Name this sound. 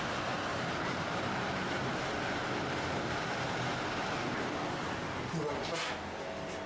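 elevator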